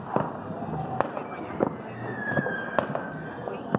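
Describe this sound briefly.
Distant fireworks and gunshots going off: about nine sharp bangs at uneven intervals.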